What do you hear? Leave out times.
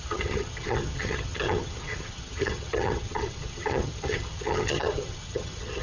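Ratchet driving an Allen bit on an extension, clicking in short irregular runs as the AR-15's mil-spec pistol grip screw is backed out, with a few sharper metal clicks.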